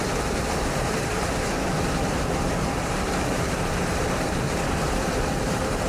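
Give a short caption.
John Deere T670i tracked combine harvester running steadily while harvesting grain corn: a low engine hum with a steady high whine from the machinery.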